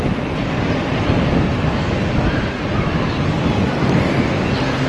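Wind buffeting the microphone of a bicycle rider's camera, over a steady street noise of traffic, with no distinct events.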